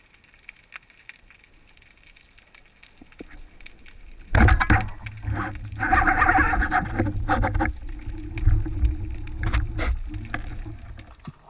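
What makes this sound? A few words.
underwater movement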